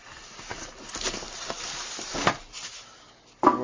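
Rustling and scraping of packing material in a cardboard box, as styrofoam corner pieces and a plastic bag are handled, with a few small clicks. It dies down about two and a half seconds in.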